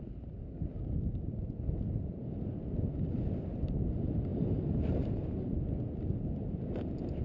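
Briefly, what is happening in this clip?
Wind buffeting an action camera's microphone as a skier descends on skis over snow: a steady low rumble with three brief louder surges.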